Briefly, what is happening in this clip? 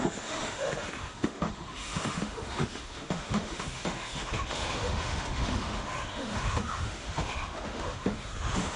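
Radio-controlled demolition-derby cars driving on a concrete pad: tyres squealing and scrubbing, motors running, and many short knocks as the plastic-bodied cars crash into each other.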